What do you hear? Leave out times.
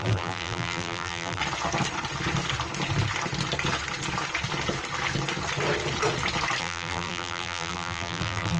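Batter-coated straw mushrooms frying in shallow oil over a low flame: a steady sizzle peppered with fine crackles.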